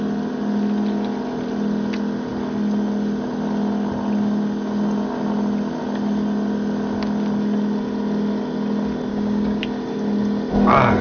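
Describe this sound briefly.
A small engine or motor running steadily, a low, even hum with a slight pulsing.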